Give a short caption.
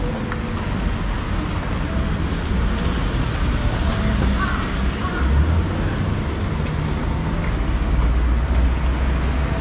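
City street traffic: cars and trucks passing on the road, with a steady low rumble underneath.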